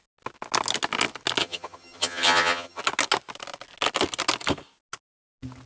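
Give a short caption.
Small hard-plastic action-figure accessories clicking and tapping as they are picked out of a plastic blister tray and set down on a table: an irregular run of sharp little clicks with short pauses between clusters.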